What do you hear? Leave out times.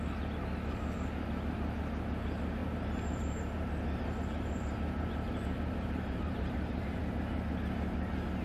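Steady low drone of the passing Great Lakes freighter Lee A. Tregurtha's engines, a deep layered hum with a faint steady whine above it.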